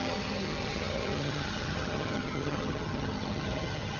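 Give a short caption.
Procharged 5.3 V8 of a 2003 Chevy Silverado on a chassis dyno, winding up at full throttle with a rising supercharger whine.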